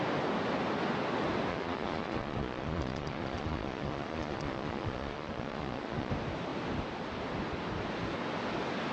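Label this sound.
ocean waves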